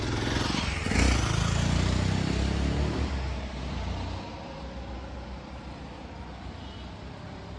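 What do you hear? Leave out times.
Street traffic: motorcycles and cars running past close by.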